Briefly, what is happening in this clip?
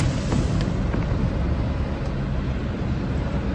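A vehicle engine running with a steady low rumble.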